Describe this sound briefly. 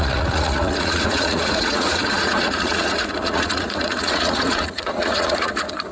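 A Poulan push mower with a Briggs and Stratton 550 series engine being rolled along outdoors, engine off: its wheels crunch over the ground and the deck rattles.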